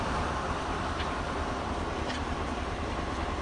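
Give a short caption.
Diesel tractor engines running steadily, the near one a Belarus MTZ tractor bogged down in deep mud.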